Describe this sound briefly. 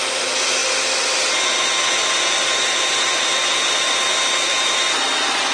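Bench-top belt sander running steadily and loudly, with a curved wooden trim piece held against the moving belt and sanded to shape.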